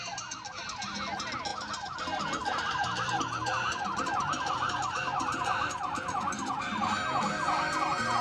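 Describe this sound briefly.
Emergency-vehicle sirens sounding together in a rapid yelp.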